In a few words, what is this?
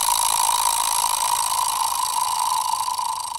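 mechanism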